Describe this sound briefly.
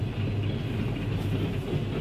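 Freight train led by an EMD SD40-2 diesel locomotive passing over a road crossing.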